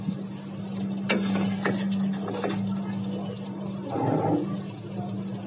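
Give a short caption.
Serving spoon scraping and clinking against a nonstick wok and a ceramic plate as thick prawn curry is spooned out. The spoon gives a few sharp clinks.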